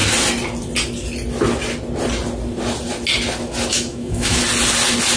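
Paper napkin rustling as hands are wiped, with soft handling noises from the food containers and a faint steady hum underneath. The loudest rustle comes just after the start.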